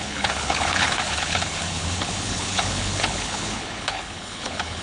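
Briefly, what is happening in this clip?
Hard plastic EventDeck Ultra turf-protection panels being set down on asphalt and knocked into place against each other: irregular sharp clacks and knocks, some single and some in quick clusters, over a low rumble.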